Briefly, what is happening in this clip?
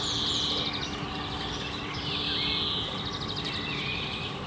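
Birds singing.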